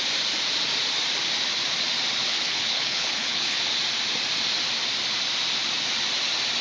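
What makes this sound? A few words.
hiss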